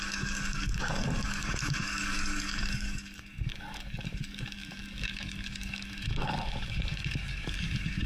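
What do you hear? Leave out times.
Underwater sound over a rocky reef.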